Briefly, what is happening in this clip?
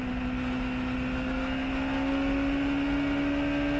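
Motorcycle engine running at cruising speed, heard from the bike itself, with wind rushing over the microphone.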